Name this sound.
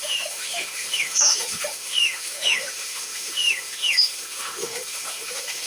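magpie-robin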